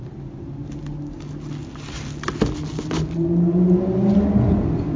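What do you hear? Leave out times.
Rustling and crinkling as a foil-lined insulated lunch bag and plastic food containers are handled.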